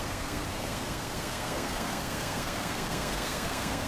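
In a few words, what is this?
pumped water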